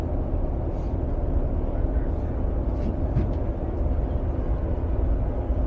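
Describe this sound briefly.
Steady low rumble of a river tour boat underway.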